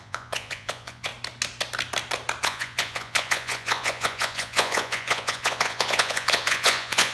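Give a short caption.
Many children's hands slapping a wooden floor in a fast rhythm, like a drumroll, speeding up and growing louder.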